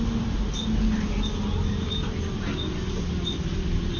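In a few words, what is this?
cooling fan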